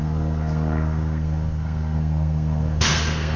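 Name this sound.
rifle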